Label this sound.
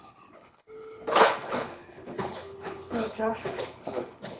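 voices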